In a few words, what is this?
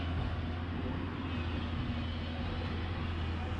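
excavator engine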